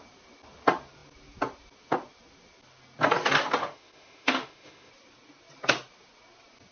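Wooden pieces being set down and handled on a wooden workbench: a series of sharp wooden knocks at irregular intervals, with a short clattering flurry of several knocks about three seconds in.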